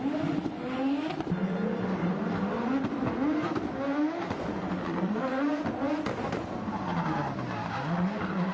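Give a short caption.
Audi Sport Quattro S1 rally car's turbocharged five-cylinder engine revving hard over and over. Its pitch climbs steeply and drops sharply at each lift-off or gear change, with tyre squeal as the car slides through a tight turn.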